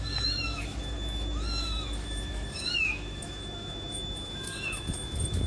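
A young kitten mewing repeatedly: about five short, high-pitched mews, each rising then falling, roughly a second apart, the last one fainter.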